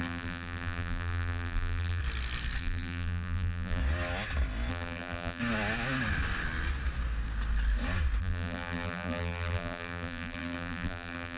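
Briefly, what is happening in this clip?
Motocross bike engine heard onboard, revving hard and easing off again and again as the rider accelerates and shifts through the gears, its pitch rising and falling in long sweeps. A constant low rumble lies under it throughout.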